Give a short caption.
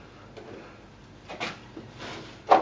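Irregular knocks, clunks and rattles of objects being handled and set down by hand.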